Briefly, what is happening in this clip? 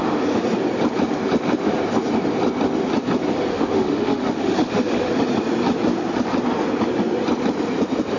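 JR Kyushu 883 series electric train running past.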